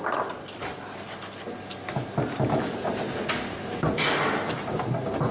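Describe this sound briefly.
Table football being played on a Tecball foosball table: the hard ball clacking off the plastic men and the table walls, and rods knocking, with several sharper shots spread through.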